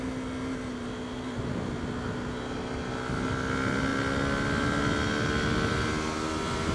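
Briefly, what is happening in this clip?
Small single-cylinder motorcycle engine running under throttle as the bike gathers speed.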